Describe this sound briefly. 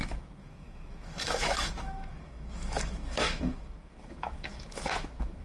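Shrink-wrapped audio cassettes being handled: scattered plastic clicks and taps with soft rustling.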